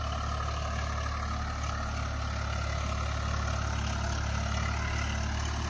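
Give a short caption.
Swaraj 744 FE tractor's diesel engine running steadily under load as the tractor drives through deep mud.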